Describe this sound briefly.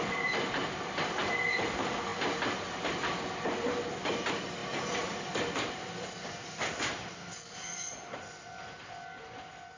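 Meitetsu 3300-series and 3150-series electric trainset passing close by. Its wheels give a rapid clickety-clack over the rail joints with bouts of high flange squeal.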